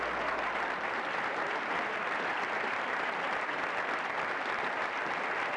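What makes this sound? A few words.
applause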